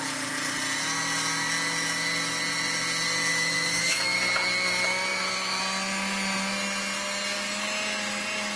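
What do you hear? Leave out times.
Black & Decker FusionBlade blender motor running at speed on a jar of frozen berries and frozen yogurt.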